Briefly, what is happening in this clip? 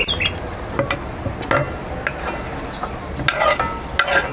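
A utensil clinking and scraping against a cooking pot in a run of sharp knocks.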